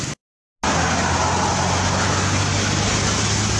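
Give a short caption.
Steady low hum of a running engine under a rushing noise.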